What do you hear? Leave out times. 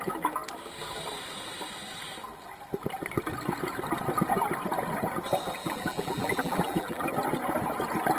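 Scuba regulator breathing underwater.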